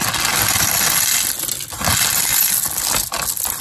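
A bag crinkling and rustling while a handful of mixed costume jewelry is pulled out of it, with small clinks of beads and metal pieces.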